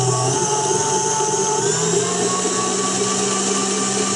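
Electric stand mixer running steadily, its wire whisk whipping a thick body butter base in a stainless steel bowl. The motor's pitch steps up slightly about two seconds in.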